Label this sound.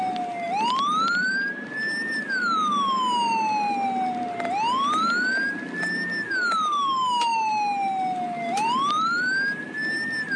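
ambulance siren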